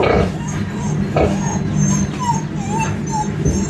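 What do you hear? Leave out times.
A nursing sow and her newborn piglets grunting at the teats.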